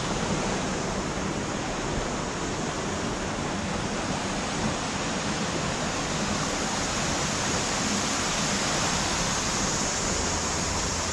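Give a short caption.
Steady rush of water from a small waterfall and a rocky mountain stream.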